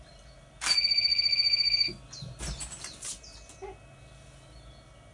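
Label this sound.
noise-maker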